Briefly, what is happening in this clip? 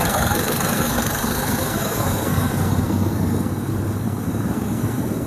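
A motorcycle engine running steadily at low speed in slow, congested traffic: an even low hum, with the noise of the cars and motorbikes around it.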